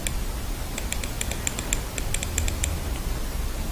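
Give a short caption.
Light clicking at a computer: a few scattered clicks.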